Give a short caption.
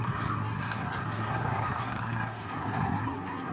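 TAFE tractor's diesel engine running steadily as it works a muddy harvested rice field, its pitch shifting a little now and then.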